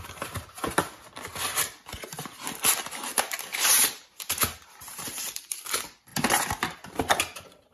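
Cardboard card box being torn open and its foil-wrapped trading card packs pulled out and handled: irregular bursts of tearing and crinkling.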